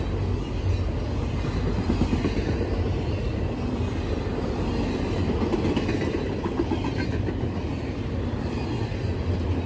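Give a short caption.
Freight cars of a long intermodal train, loaded with trailers and containers, passing at speed.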